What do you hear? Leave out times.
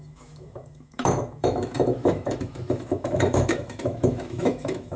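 Metal clinking and knocking as the bench grinder's end cover is worked onto the motor housing.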